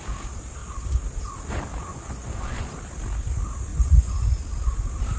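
A steady high-pitched chorus of insects, with a few brief chirps over it and some low rumbles.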